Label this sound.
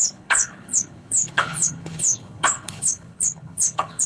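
squirrel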